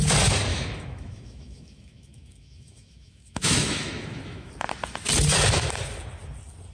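Aerial fireworks bursting overhead. There is a loud boom right at the start and a sharp crack about three seconds in. Around four and a half seconds in comes a quick run of crackling pops and then another loud boom, each report trailing off in a long rumbling echo.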